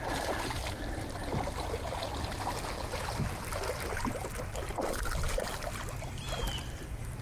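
Water trickling and lapping around a fishing boat, with a few sharp clicks and knocks about four and a half seconds in.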